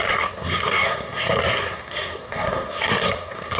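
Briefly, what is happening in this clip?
A rutting fallow buck croaking.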